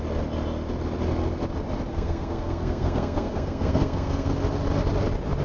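Motorcycle engine running steadily at cruising speed, heard from the rider's seat: a Yezdi Adventure's single-cylinder engine holding an even note, with road and wind noise underneath.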